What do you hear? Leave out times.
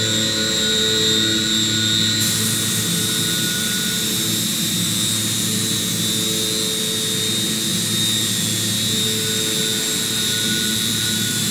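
CNC machining centre milling a pocket in hardened C45 steel (42 HRC) with an end mill on an iMachining toolpath, the spindle turning at about 6,500 rpm.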